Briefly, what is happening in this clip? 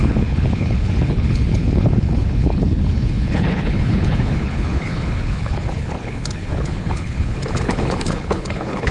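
Wind rushing over the microphone of a mountain biker's GoPro while riding, with the bike rattling and knocking over rough trail.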